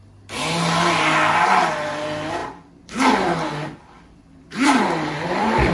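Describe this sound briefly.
Handheld immersion blender running in three bursts, grinding soaked lentils with garlic and ginger into a paste; its motor pitch wavers up and down as the blade works through the thick mix.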